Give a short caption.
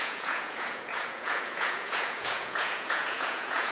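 Audience and choir applauding.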